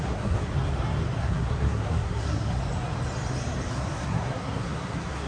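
Busy city street ambience: a steady low rumble of road traffic.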